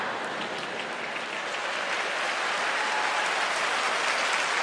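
Live theatre audience applauding steadily in response to a joke, a continuous wash of many hands clapping.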